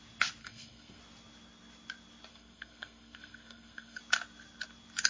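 Light clicks and taps of small reel parts and tools being handled and set down on a work mat during disassembly of a spinning reel, about eight separate clicks with a small cluster near the end.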